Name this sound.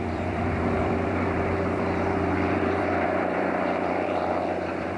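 truck engine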